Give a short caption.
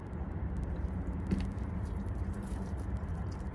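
Water pouring steadily from a plastic watering can's spout onto potting soil in a planter, with a few light ticks. A steady low rumble of city traffic runs underneath.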